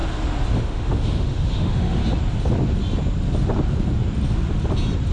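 Wind buffeting the microphone of a camera on a moving road bike: a steady low rumble, with the tyres running on pavement. A few short, light knocks come through over it.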